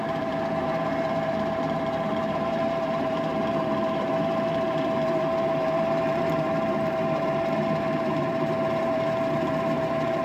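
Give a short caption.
Drill press running with a steady whine as a 7/32-inch twist bit cuts into a metal bar clamped in a drill press vise, drilling the tap hole for a grease fitting.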